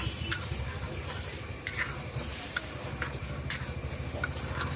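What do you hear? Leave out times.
Metal spatula scraping and clinking against a black iron wok as chicken manchurian is stirred, its sauce sizzling in the hot pan, over a low rumble.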